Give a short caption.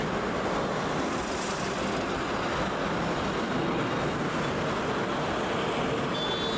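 Loud, steady jet roar from a Boeing 737's twin engines as the airliner climbs away after takeoff.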